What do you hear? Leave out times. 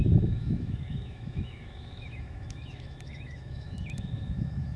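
Outdoor field ambience.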